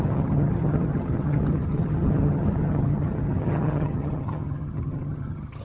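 Mountain bike rolling over a dirt trail: tyre rumble and rattle mixed with wind buffeting the microphone, with a few faint clicks. The noise fades over the last two seconds.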